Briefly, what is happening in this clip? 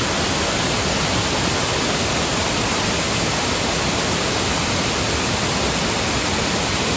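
A multi-tiered river waterfall rushing with a loud, steady roar of falling and churning water, its level shifting slightly a few times.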